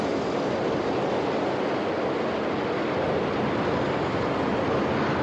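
Steady noise of a subway train running, heard from inside the car.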